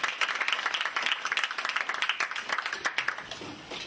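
A small audience applauding, many quick overlapping hand claps that thin out and die away near the end.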